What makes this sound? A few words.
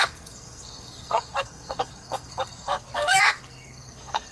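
chicken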